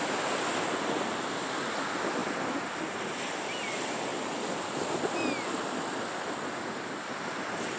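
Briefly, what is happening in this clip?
Small Gulf of Mexico waves breaking and washing up a sandy beach.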